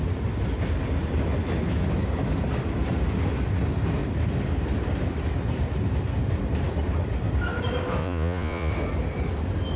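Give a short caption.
Freight wagons loaded with steel coils rolling past on the track: a steady rumble and clatter of wheels on rail.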